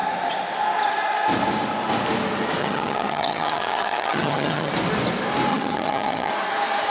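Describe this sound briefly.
A basketball bouncing on a hardwood gym floor during live play, with short sharp impacts and indistinct voices from players and spectators echoing through the hall.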